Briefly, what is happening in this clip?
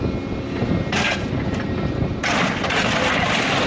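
Scrap material handler's engine and hydraulics running steadily as the orange-peel grapple swings over the scrap pile.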